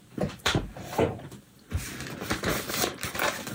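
Pages of a Bible being turned, a run of several quick, faint papery rustles and flicks.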